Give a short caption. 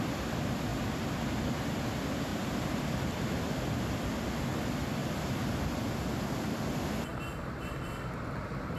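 Teesta river in flash flood: the loud, steady rush of a muddy torrent.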